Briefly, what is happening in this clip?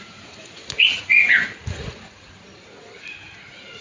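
Bird chirping.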